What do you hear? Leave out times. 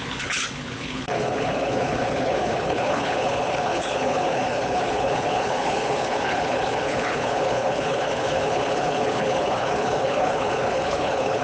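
Cooking in a kitchen.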